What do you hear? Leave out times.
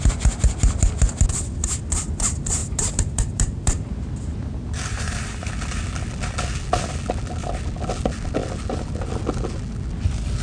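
Cooking sounds in a sequence. First a wire whisk beats egg-yolk batter against a glass bowl in a fast clatter.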